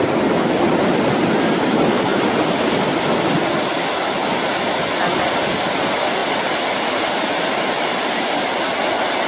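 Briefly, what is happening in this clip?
Ocean surf breaking on a beach, a steady rush of waves.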